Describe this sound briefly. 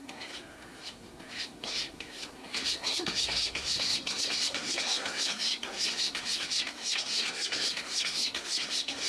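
A cat's claws scratching at furniture: a few scattered scrapes.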